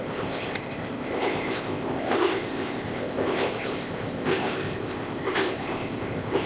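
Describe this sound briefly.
A train's railroad cars rolling past, with steady rumbling and a rapid run of clicks from wheels over rail joints.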